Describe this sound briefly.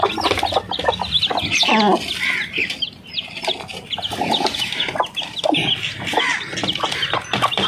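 Chicks peeping in many short, high cheeps, with an aseel hen clucking among them as the brood feeds on grain.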